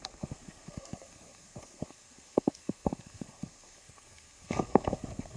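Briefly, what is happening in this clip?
Underwater noise on a diving camera's microphone.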